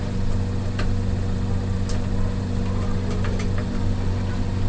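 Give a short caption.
Steady low hum throughout, with a few faint, scattered clicks of a screwdriver and small metal parts being worked on an air rifle's receiver tube.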